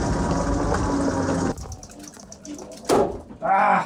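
3D-printed battery-electric go-kart running across an indoor floor: a steady motor-and-wheel noise that stops abruptly about two seconds in. Two short bursts of voices follow near the end.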